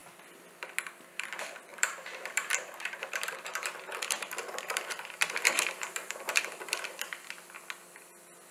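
A metal spoon stirring ice cubes in a tall glass of soda drink, with quick, irregular clinking of spoon against ice and glass. It starts about half a second in and stops about a second before the end.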